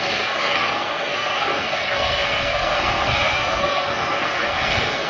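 Jet airliner engines running with a loud, steady noise that swells slightly now and then.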